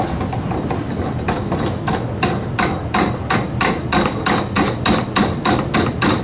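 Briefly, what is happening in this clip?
Metal nut being spun by hand along the threaded bolt of an antenna pole clamp, clicking against the bracket.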